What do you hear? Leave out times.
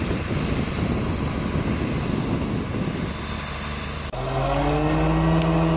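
Large John Deere four-wheel-drive tractor's diesel engine running steadily under a dense mechanical noise.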